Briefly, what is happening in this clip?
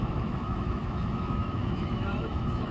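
An SUV driving slowly through deep floodwater, its engine and the water it pushes heard as a steady rumble.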